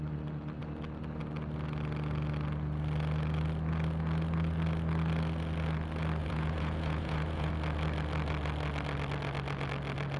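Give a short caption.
Multirotor drone's motors and propellers humming, heard from the onboard camera.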